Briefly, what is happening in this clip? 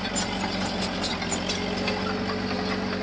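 Construction machine's diesel engine running steadily.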